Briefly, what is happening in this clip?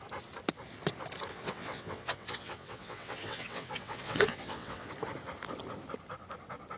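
Hunting pointer dog panting rapidly close to the microphone, with scattered rustling and scratching clicks in the dirt.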